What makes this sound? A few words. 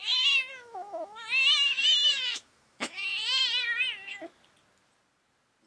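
cat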